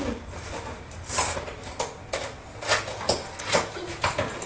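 Cardboard packaging being handled and opened by hand: scattered soft rustles and light knocks, several short ones spread through the few seconds.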